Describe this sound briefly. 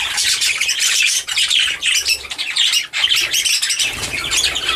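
A flock of budgerigars chattering and squawking, many birds calling at once in a dense, unbroken warble.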